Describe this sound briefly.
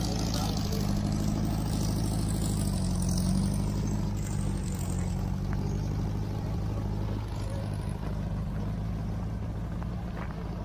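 A car engine running at low speed, steady.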